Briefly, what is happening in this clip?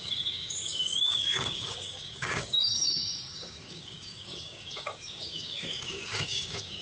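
Birds chirping and calling throughout, with short sharp clicks of a small knife cutting a miniature potato on a little wooden cutting board.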